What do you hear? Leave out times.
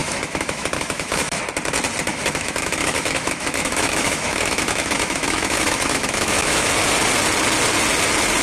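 Fireworks going off in a dense, unbroken barrage of rapid cracks and bangs, with no pause.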